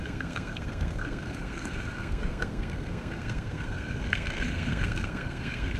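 Open-water ambience around a kayak at sea: a steady wash of water and wind on the microphone, with a faint steady high hum and a few light clicks.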